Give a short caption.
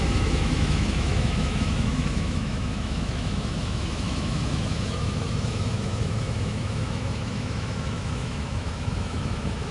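1992 Cadillac Brougham's V8 engine idling steadily, a low even rumble.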